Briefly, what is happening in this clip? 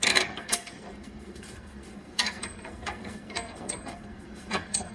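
Light metal clicks and taps of a washer and nut being hand-threaded onto a carriage bolt at a snow plow's blade pivot.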